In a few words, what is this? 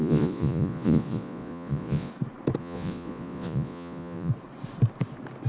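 mouse clicks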